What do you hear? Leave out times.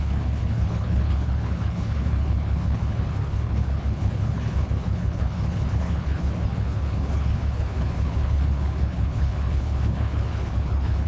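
A 38 m harbour tug's diesel engines running under way at speed, a steady low rumble over the rush of its bow wave.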